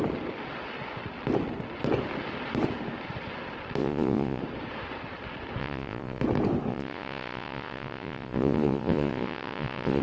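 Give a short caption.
Aerial fireworks display: shells bursting one after another.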